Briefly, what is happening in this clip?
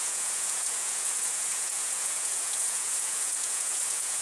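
Heavy rain pouring steadily, an even dense hiss of rain falling on roofs, trees and ground.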